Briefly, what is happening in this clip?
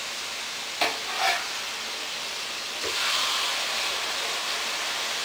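Steaks sizzling on an electric griddle.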